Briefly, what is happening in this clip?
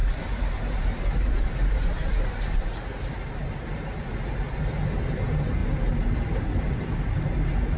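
Car driving along: a steady low rumble of road and engine noise.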